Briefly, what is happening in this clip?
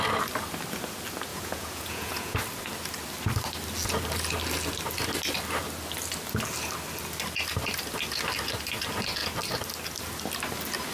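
Raccoon chewing and gnawing on a chicken leg.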